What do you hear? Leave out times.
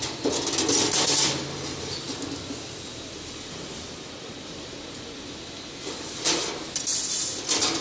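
XLC 2D CNC wire bending machine working through a bending cycle: four bouts of loud mechanical noise as it feeds and bends steel wire, with a steady hum between them.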